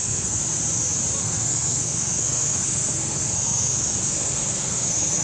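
Steady outdoor background noise: a constant low rumble under an even high hiss, with no monkey calls.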